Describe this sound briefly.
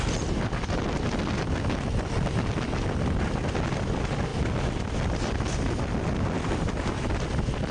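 Steady wind buffeting the microphone of a camera riding along a road, with a low rumble of engine and tyres beneath.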